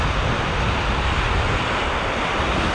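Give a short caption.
Small waves breaking and washing up a sandy beach, mixed with wind buffeting the microphone as a steady low rumble.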